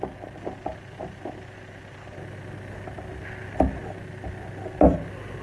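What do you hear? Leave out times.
Scattered clicks and knocks of plastic Lego bricks and a sticker sheet being handled and set down on a table, over a faint steady hum.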